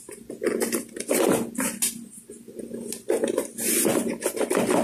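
Hands handling and unpacking a cheap tablet's packaging: irregular rustling and small clicks of plastic and cardboard, with a sharp click about three seconds in.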